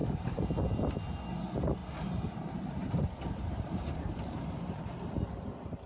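Wind buffeting a phone's microphone outdoors: an uneven low rumble with gusty surges and scattered thumps, cutting off suddenly near the end.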